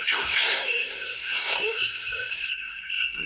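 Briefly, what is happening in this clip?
Cassava hash browns sizzling in a cast-iron skillet while a metal spatula stirs and scrapes them.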